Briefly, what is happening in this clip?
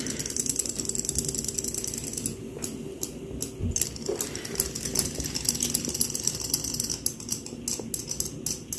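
Water-activated robot fish toys swimming in a plastic tub: a faint, rapid, irregular clicking and whirr from their tail motors.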